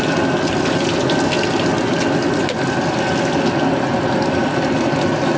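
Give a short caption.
Steady rush of water running from a garden hose, with a faint steady hum under it and two short clicks.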